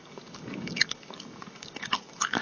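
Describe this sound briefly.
Gum chewing close to a microphone: soft wet smacks and sharp clicks of the mouth.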